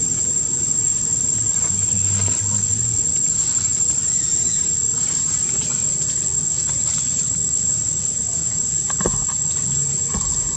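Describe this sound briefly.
Insects keeping up a steady high-pitched drone.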